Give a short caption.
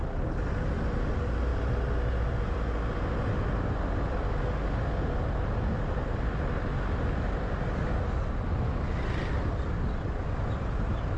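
Steady running noise of a car being driven, tyres and engine in a low, even rumble with a faint steady hum.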